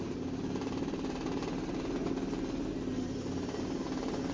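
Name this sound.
cotton candy machine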